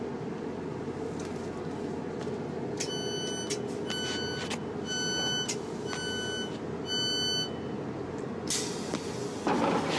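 A passenger train's door warning beeps sound in five short bursts over the steady hum of the standing train. Near the end come a brief hiss and a knock.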